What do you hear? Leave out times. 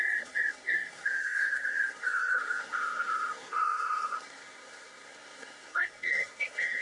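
A person whistling a tune: clear single notes held briefly and mostly stepping downward, in several phrases with short breaks.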